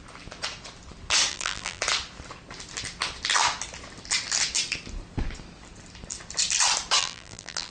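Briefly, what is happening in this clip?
Rubber-gloved hands rubbing and crinkling as they handle a bundle of embroidery floss.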